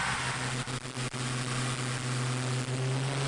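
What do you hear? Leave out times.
Big-turbo 2JZ-GTE inline-six in a Nissan Cefiro making a pull on a chassis dyno.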